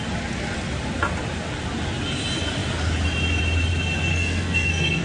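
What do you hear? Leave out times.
Street traffic noise.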